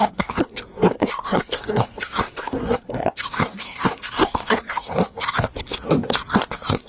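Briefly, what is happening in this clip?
Ice being crunched and chewed with passion fruit, close to a clip-on microphone: a dense, continuous run of sharp cracks and crunches in the mouth.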